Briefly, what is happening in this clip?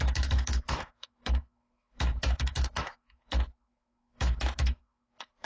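Typing on a computer keyboard: several quick runs of keystrokes with short pauses between them, as numbers are keyed in.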